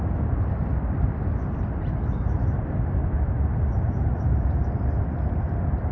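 Steady low rumbling outdoor background noise, with no single distinct event.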